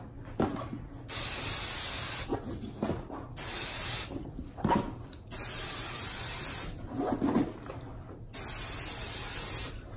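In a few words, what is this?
aerosol spray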